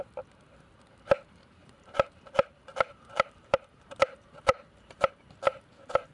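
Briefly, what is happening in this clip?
Kitchen knife chopping red onions on a wooden cutting board.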